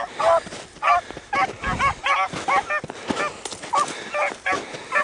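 A pack of beagles baying on a rabbit's trail: a continuous string of short, overlapping calls, several a second, from more than one hound.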